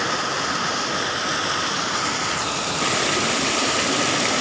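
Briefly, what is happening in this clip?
Rushing river water pouring over and between rocks: a steady, even roar of white water.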